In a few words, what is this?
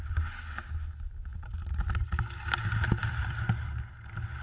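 dog whistle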